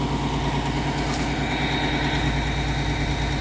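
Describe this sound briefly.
Fire engine idling steadily, a low even hum.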